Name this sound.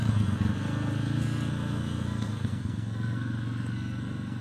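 UTV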